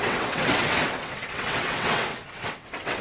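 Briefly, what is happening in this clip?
A plastic bag and the thin fabric of a deflated inflatable Christmas moose rustling and crinkling as they are handled, pulled apart and unfolded, in uneven swells.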